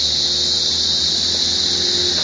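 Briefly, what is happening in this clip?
A steady, high-pitched chorus of insects.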